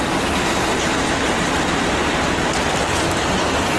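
Steady background rumble and hiss of distant road traffic and harbour water, with a few faint ticks.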